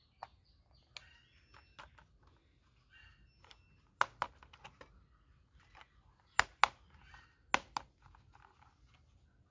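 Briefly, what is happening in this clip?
Plastic toy guns being handled and worked: irregular sharp plastic clicks and clacks.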